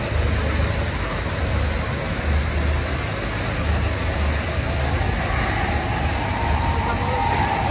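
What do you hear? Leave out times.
Steady outdoor ambience: an even rush of noise with a low rumble that comes and goes, and faint background voices.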